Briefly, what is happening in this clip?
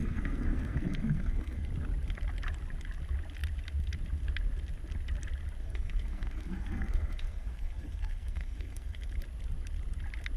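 Muffled underwater rumble picked up by a camera in a waterproof housing while it moves over a rocky seabed, with scattered faint clicks and crackles.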